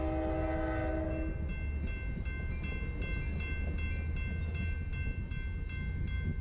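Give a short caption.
Sounder commuter train's horn blowing for a grade crossing as the train approaches and passes: six blasts in all, two long.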